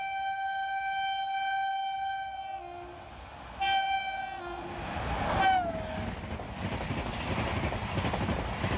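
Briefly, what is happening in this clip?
A WAP7 electric locomotive sounds its horn in a string of blasts.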